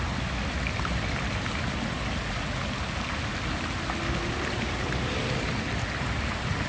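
Fountain jets splashing steadily into a basin, an even hiss of falling water, with a low rumble of city traffic underneath.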